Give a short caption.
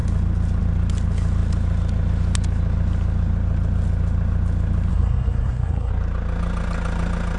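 Tractor engine running steadily, with scattered clanks and scrapes from the bale forks and loader over it.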